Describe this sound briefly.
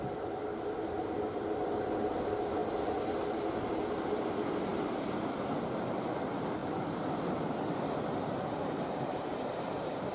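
Double-headed Class 47 diesel locomotives, twelve-cylinder Sulzer engines, coasting past with a long train of coaches rolling by behind.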